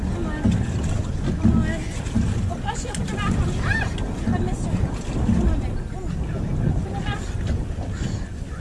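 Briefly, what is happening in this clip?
Wind buffeting the microphone in irregular gusts, over water lapping against the hull of a small drifting fishing boat.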